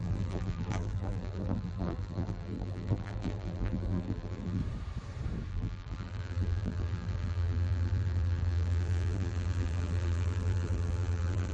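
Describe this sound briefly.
Motorcycle engine running steadily during a ride.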